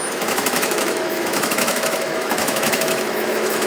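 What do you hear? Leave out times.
Large-scale (1:29) model covered hopper cars rolling past on their track: a fast, steady clatter of metal wheels over the rails.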